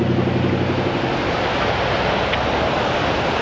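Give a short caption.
Emergency vehicles idling on a highway shoulder, their engines running steadily with passing traffic.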